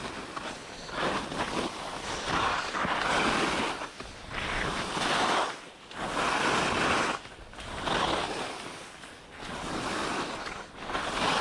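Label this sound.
skis on snow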